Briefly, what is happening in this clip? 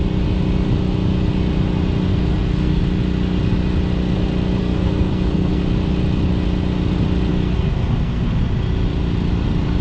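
Honda CA77 Dream's 305cc four-stroke twin-cylinder engine running steadily while the motorcycle cruises down the road, its engine note holding an even pitch, with wind rumble on the microphone.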